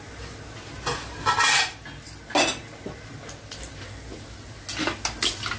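A spatula scraping and knocking against a kadai in a few separate strokes, the sharpest about two and a half seconds in, while mustard seeds and dal fry in a little oil; a cluster of short clicks comes near the end.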